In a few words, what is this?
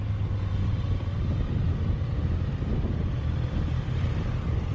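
car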